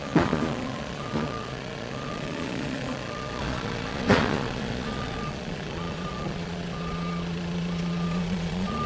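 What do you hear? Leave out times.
Cesab Drago 350 electric forklift's travel warning alarm beeping at a steady even rate over a low motor hum that shifts in pitch as the machine drives and lifts.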